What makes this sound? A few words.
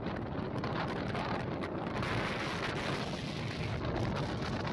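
motorcycle ride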